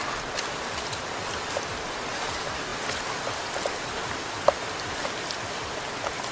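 Steady outdoor background hiss with faint, scattered clicks and ticks from handling cooked pig ear by hand, one sharper click about four and a half seconds in.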